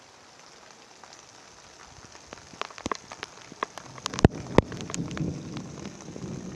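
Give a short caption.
Heavy rain falling on a concrete lane: a steady patter with scattered sharp drop splashes.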